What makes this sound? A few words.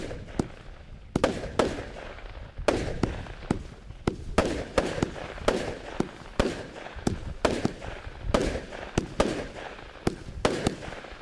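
firework cake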